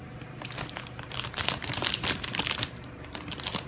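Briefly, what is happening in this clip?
Clear plastic bags holding plastic model-kit runners crinkling as they are handled, in two spells of rapid crackling with a short pause between them.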